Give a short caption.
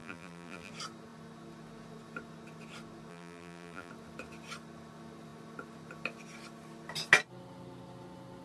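Kitchen knife slicing through a thick rolled omelette on a wooden cutting board.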